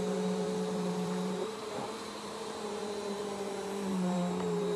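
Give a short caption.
Bissell Compact upright vacuum cleaner running over thick shag carpet.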